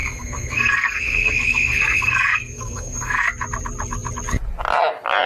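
A frog calling in a steady, rapidly pulsed trill over a thin high steady tone and a low hum. About four and a half seconds in it cuts off, and White's tree frogs take over with loud, harsh croaks in quick succession.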